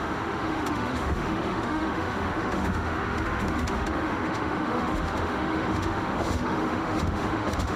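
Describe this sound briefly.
Steady road and engine noise of a car driving on a highway, heard from inside the cabin: a continuous low rumble with a steady hum and a few faint clicks.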